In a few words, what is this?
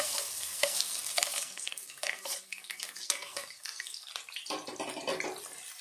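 frying onions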